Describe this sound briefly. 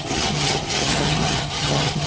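Paint roller on an extension pole rolling paint onto drywall.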